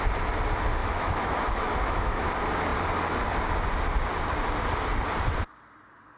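Steady rushing road and wind noise of a car driving at speed, with a faint low engine hum underneath. It cuts off suddenly about five and a half seconds in.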